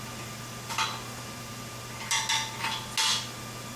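Metal wrench clinking against the stock O2 sensor and exhaust header of a Kawasaki Z125 Pro as the sensor is worked loose. Several short, ringing metallic clinks: one about a second in, a quick cluster around two and a half seconds, and the loudest just after three seconds.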